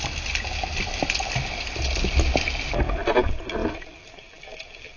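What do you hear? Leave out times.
Muffled underwater sound of a spearfishing dive, picked up by a camera in a waterproof housing.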